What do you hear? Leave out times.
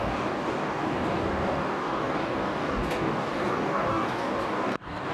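Steady running noise of a light-rail train heard from inside the car as it pulls away from a station.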